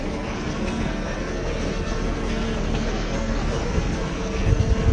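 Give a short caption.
Horizontal cardboard baler and its feed conveyor running: a steady mechanical hum carrying a few steady tones.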